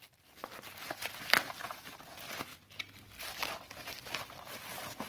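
Plastic bubble wrap crinkling and rustling as hands pull it off a toy's cardboard box, in irregular crackles with a sharper crack about a second in.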